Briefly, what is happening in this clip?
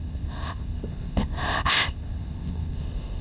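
A woman's gasping, sobbing breaths in several short bursts.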